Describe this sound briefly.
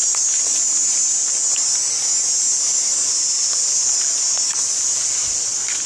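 Steady high-pitched chorus of insects, with irregular footsteps and small clicks of someone walking through grass.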